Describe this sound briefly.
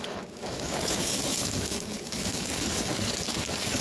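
Dry grass and thin stems rustling, crackling and snapping as they are cut and pulled aside by hand, with honeybees buzzing around an exposed comb.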